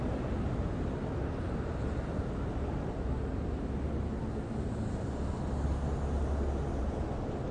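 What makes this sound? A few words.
streetcar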